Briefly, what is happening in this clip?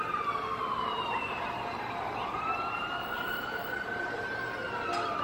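Emergency vehicle siren sounding a slow wail.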